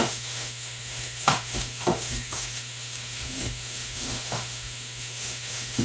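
Chef's knife cutting through a raw pork loin on a plastic cutting board: faint, irregular taps and ticks as the blade works through the meat and meets the board.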